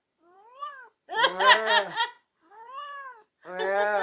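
Pet cat meowing repeatedly in a talkative back-and-forth: four rising-then-falling meows about a second apart. The second and fourth are louder and are overlapped by a lower human voice.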